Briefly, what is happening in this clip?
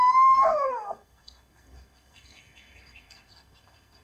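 Siberian husky puppy howling.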